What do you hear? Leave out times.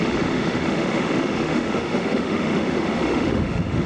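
Class 232 diesel locomotive running past close by with a heavy engine rumble and a pitched whine that falls slightly as it passes.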